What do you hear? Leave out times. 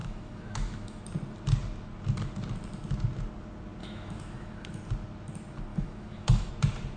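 Scattered, irregular clicks of a computer keyboard and mouse, over a faint steady low hum.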